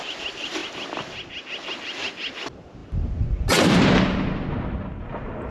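A single shot from a Fierce Carbon Rival hunting rifle about three and a half seconds in: a sharp crack that rings out and dies away over about a second and a half.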